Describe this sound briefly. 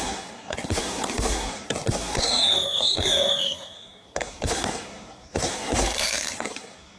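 An 88-shot firework cake firing its shells one after another: sharp launch bangs and bursts in quick succession, several shots carrying a whistle that falls in pitch.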